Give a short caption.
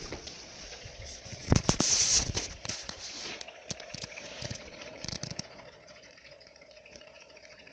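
A Syrian hamster's paws tapping on the cork running surface of a ball-bearing wooden exercise wheel, as quick irregular pattering. The wheel itself is nearly silent.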